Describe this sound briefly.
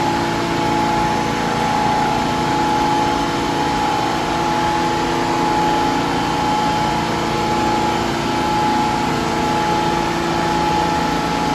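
New York City subway train in the station.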